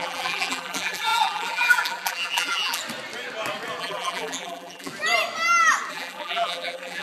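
Basketball bouncing on a gym floor amid voices calling out in an echoing hall, with short high squeals throughout and a loud burst of them about five and a half seconds in.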